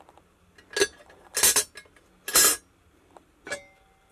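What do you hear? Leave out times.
Lid and wire bail handle of a black metal pot clanking and scraping as the lid is lifted off: about five separate metallic knocks.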